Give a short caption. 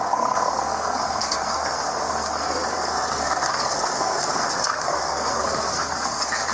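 Tractor engine running steadily while a chain drags the worn, broken rubber track of a skid steer away across muddy ground, with a clatter of many small clicks throughout.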